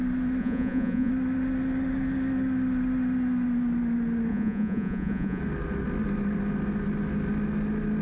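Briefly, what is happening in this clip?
Sport motorcycle engine heard on board at speed, with wind rushing over the microphone.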